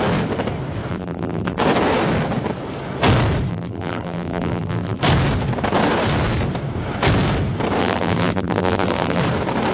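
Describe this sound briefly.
Fireworks going off in a continuous dense crackle and rumble.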